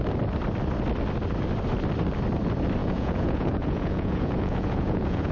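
Loud, steady wind rushing over the microphone of an Aprilia Tuareg 660 motorcycle riding at a steady road speed, with the bike's engine running underneath.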